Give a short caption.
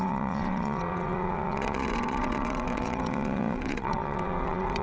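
Four-cylinder hot-hatch engine pulling hard on a race circuit, heard from inside the cabin.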